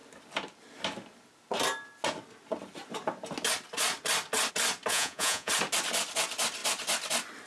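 Butternut squash being grated on a metal box grater: a fast, even run of scraping strokes, about four or five a second, starting about two and a half seconds in. A few separate knocks come before the grating starts.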